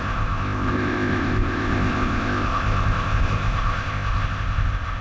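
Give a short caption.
Honda XR 350's single-cylinder four-stroke engine running under way, its pitch rising and falling as the throttle is opened and closed.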